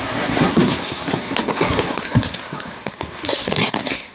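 Handling noise from a handheld phone being jostled about: irregular knocks, taps and rustling.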